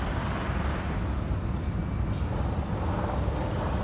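Steady low rumble of vehicle noise.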